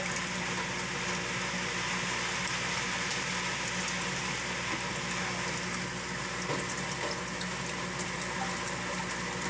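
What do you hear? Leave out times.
Saltwater aquarium pump running steadily, with a constant low hum under the sound of circulating, splashing and bubbling water.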